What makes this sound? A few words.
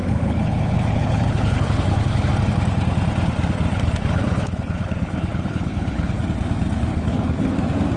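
motorcycle engine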